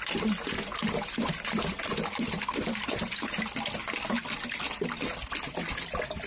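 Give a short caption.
Water poured from a plastic jug into a plastic chicken waterer, splashing continuously with irregular glugs.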